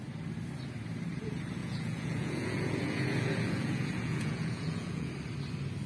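A motor vehicle driving past, its engine sound growing louder to a peak about two and a half to three and a half seconds in, then fading.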